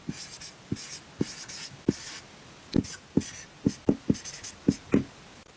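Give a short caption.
Chisel-tip marker writing on a whiteboard: the tip scratches and squeaks in short strokes.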